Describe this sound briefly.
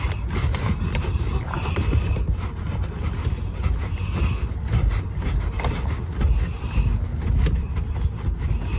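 Screwdriver and hands working on a car power seat's frame and motor fittings: scattered small metallic clicks and handling noise over a low rumble.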